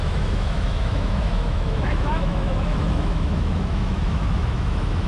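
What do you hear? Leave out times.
Loud, steady rush of wind and aircraft engine noise through the open door of a skydiving jump plane in flight, strongest in the low end.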